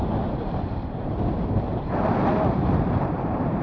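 GY6 150cc scooter running at about 25 mph, its engine and CVT heard under heavy wind noise on the microphone. The CVT clutch is coming apart and out of balance, and is making a weird sound.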